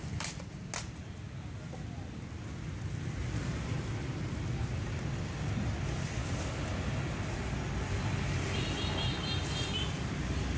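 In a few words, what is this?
traffic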